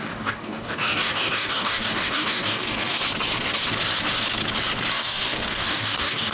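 Hand sanding with 120-grit paper on a pad over tough epoxy primer on a Vespa 50's metal body panel: fast, even back-and-forth rasping strokes that start about half a second in.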